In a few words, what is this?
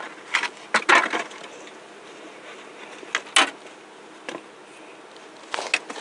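charging cable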